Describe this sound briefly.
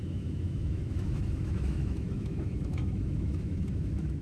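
Jet airliner cabin noise during final approach: a loud, steady roar of engines and rushing air with a low hum.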